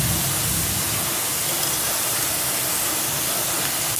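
Chopped onions and powdered spices sizzling in butter in a kadai: a steady, even hiss, with one small pop near the end.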